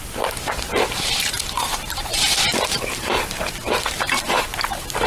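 Close-miked chewing with the mouth closed: soft crunches and wet mouth clicks at irregular intervals.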